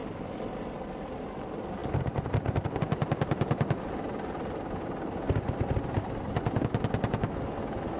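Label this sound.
helicopter gunfire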